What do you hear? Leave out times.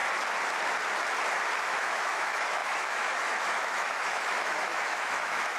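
Theatre audience applauding steadily at full strength.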